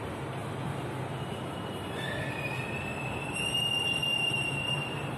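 Chalk squeaking on a blackboard as it is written with: a high squeal that starts about a second in, grows louder and steadier, then stops shortly before the end.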